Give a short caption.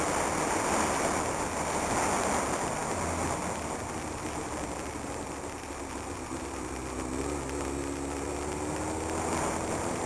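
Motorcycle riding, heard from a camera on the bike.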